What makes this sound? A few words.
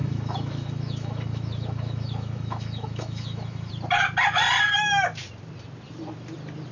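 rooster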